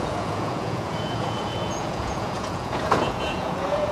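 Steady outdoor road-traffic noise from passing vehicles, with a single knock about three seconds in.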